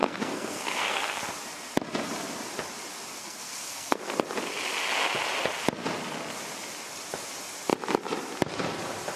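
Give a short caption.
Fireworks display.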